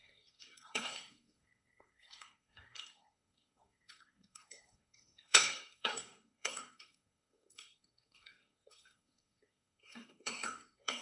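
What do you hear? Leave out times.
Metal spoon and fork clinking and scraping on a ceramic plate while scooping fried rice, in scattered sharp clicks with soft chewing between.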